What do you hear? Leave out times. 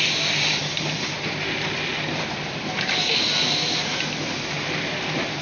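Industrial programmable pattern sewing machine running, stitching through a clear plastic template.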